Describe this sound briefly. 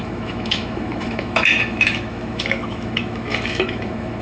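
Close-miked mukbang eating sounds: wet chewing and short lip smacks and clicks of mouths working on braised pork hock, scattered through.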